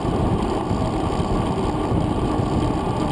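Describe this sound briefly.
Mountain bike rolling along a paved trail, picked up by a handlebar-mounted GoPro Hero 2: a loud, steady, muffled rumble of wind and tyre and frame vibration.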